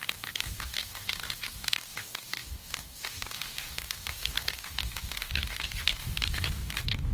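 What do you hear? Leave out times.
Aerosol spray paint can hissing almost without a break as paint is sprayed through a tuft of dry grass held against the rifle as a stencil, with many sharp crackles from the dry grass stems.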